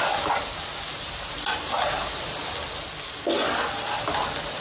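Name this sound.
frying rice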